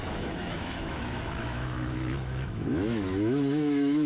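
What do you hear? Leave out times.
Two-stroke dirt bike engine heard on board while racing, its pitch climbing and dropping over and over as the rider works the throttle and shifts through the gears.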